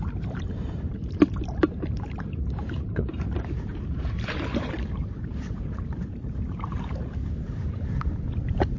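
Steady low rumble of wind on the microphone and the sea around a wading angler. A few sharp clicks come from handling the bait bucket and hook: two close together about one and a half seconds in and one near the end.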